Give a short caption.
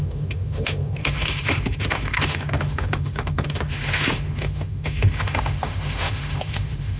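Paper and cardboard packaging of a screen protector kit rustling and crinkling as it is handled: a cardboard folder opened and paper envelopes slid in and out.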